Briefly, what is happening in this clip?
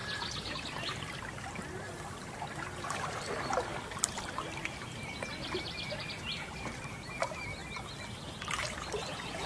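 Small waves lapping and trickling among boulders at the edge of a calm sea.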